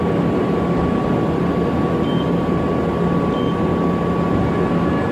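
Hyundai Kia VX-400 vertical machining center running as its table traverses. It makes a steady, even machine noise with a low hum and a constant thin high whine.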